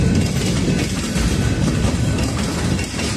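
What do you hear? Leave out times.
Freight train boxcars and tank cars rolling past close by: a steady rumble of steel wheels on rail with rapid, irregular clicking as the wheels cross rail joints.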